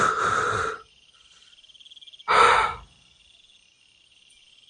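Crickets chirping in a steady, pulsing high trill, broken by two loud rushes of noise: one lasting about a second at the start and a shorter one about two and a half seconds in.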